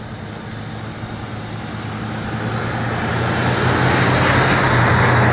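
A motor vehicle approaching: a steady engine hum with a rushing hiss, growing steadily louder throughout.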